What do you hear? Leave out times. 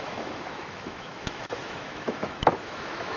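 Dry driftwood poles knocking against each other as they are leaned onto a teepee-shaped bonfire stack: a handful of sharp wooden knocks.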